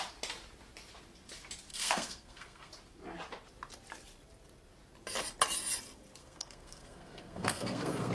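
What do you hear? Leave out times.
Kitchen dishes and utensils being handled: scattered light clinks and knocks.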